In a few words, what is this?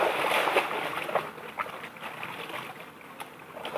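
dog splashing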